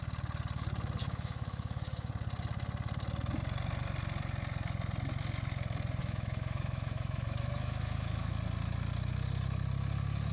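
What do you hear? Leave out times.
SAME orchard tractor's diesel engine running steadily under load while it pulls a ripper shank laying drip tubing through stony soil.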